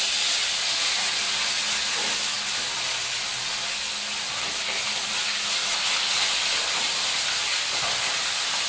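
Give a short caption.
Pieces of fish frying in hot oil in a steel karahi.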